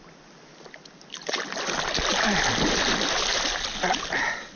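Hard, churning splashes in shallow water as a large wels catfish thrashes while being grabbed by the mouth, starting about one and a half seconds in and lasting some three seconds.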